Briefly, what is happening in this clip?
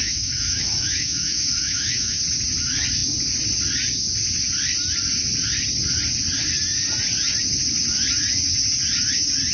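Steady outdoor chorus of singing insects.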